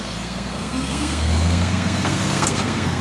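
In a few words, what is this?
garbage truck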